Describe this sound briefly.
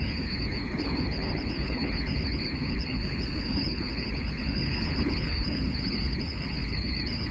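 Hanshin 9300 series electric train running at speed, heard from inside the driver's cab.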